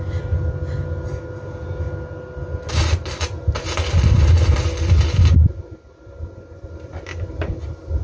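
Electric arc welding on a steel pipe: a few short crackling strikes about two and a half seconds in, then a steady arc crackle for about two seconds that cuts off suddenly.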